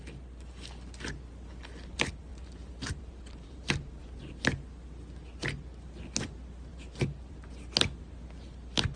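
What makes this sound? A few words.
slime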